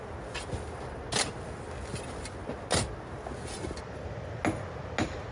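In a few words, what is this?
hammer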